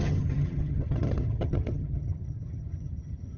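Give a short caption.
Aerial firework shells bursting overhead.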